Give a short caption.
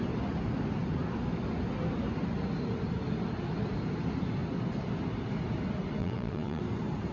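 Korail 311000-series electric commuter train running into a station platform and slowing, a dense steady rumble of wheels and running gear that eases gradually.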